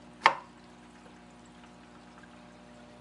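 A single sharp clack of something hard knocked against the dining table about half a second in, over a steady low hum.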